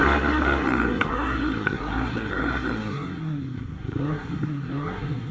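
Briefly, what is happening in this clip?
Sport motorcycle engine heard from the rider's seat, revving up and dropping back again and again in a series of rising and falling glides as the bike accelerates and shifts.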